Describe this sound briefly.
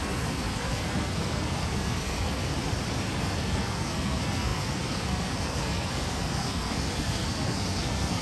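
River waterfall: a steady, unbroken rush of falling water.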